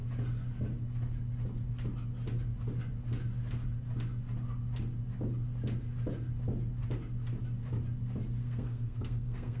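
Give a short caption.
Sneakers thudding on a carpeted floor in a steady rhythm as a person jogs in place, over a steady low hum.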